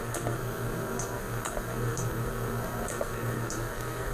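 Computer mouse clicking, a handful of short, light clicks spaced irregularly about half a second to a second apart, over a steady low electrical hum.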